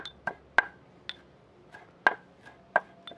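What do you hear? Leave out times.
Kitchen knife chopping fresh herbs on a wooden board.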